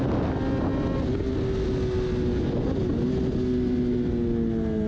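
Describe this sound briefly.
Kawasaki ZX-10R's inline-four engine running under way.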